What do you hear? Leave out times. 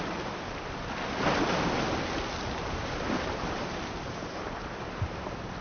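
Waves washing against rocks and wind buffeting the microphone.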